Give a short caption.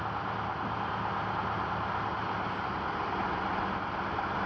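Heavy diesel engines of a tractor and crane truck running steadily.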